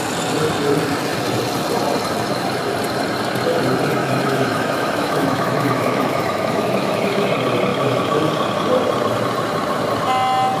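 O gauge tinplate model trains running on three-rail track, a steady metallic rattle of wheels and coaches over the rails. A short pitched toot sounds near the end.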